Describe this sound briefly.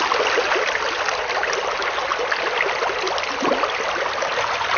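Shallow stream running steadily, a continuous babbling trickle of water flecked with many small splashes.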